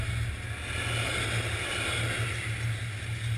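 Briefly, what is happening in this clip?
Freight train passing close by, hauled by a Class 185 electric locomotive.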